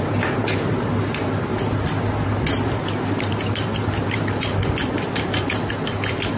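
Metal fork whisking egg and water in a ceramic bowl, the tines clicking against the bowl: a few scattered taps, then about three seconds in a fast, even run of clicks, roughly six a second. A steady low hum runs underneath.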